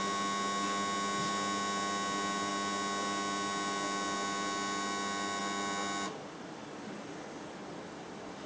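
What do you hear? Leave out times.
Manek MRBW-40P pneumatic rod butt welder in a weld cycle.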